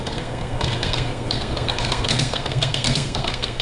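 Typing on a computer keyboard: a quick run of keystrokes, about four a second, over a steady low hum.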